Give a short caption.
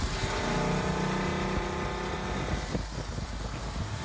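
Volvo Penta GSi V8 sterndrive engine running hard with the boat under way at speed, the wake rushing and wind buffeting the microphone.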